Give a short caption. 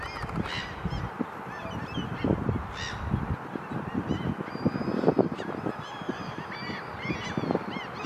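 Birds calling.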